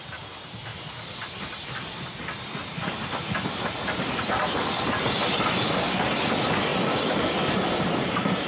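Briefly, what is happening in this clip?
Steam train passing close by.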